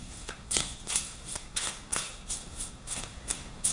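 A deck of oracle cards being shuffled by hand: soft, quiet card strokes repeating about three times a second.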